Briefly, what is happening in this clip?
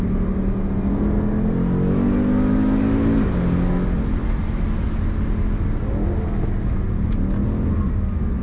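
Ford Mustang engine heard from inside the cabin, its note rising and falling again and again as the car accelerates out of bends and eases off, over a steady rumble of road and tyre noise.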